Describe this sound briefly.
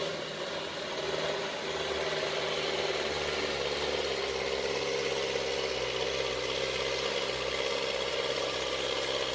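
Mahindra SX90 backhoe loader's diesel engine running under load as it pushes sand.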